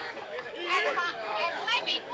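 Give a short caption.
Speech only: a woman preaching in a raised voice, with crowd chatter around her.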